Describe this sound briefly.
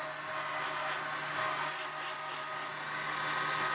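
A valve seat cutting machine's motor runs with a steady hum while its tungsten-carbide multi-angle cutter cuts a hard exhaust valve seat insert in a cylinder head.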